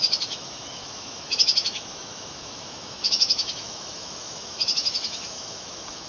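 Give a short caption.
An animal call.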